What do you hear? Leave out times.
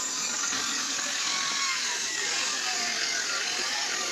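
A few light knocks.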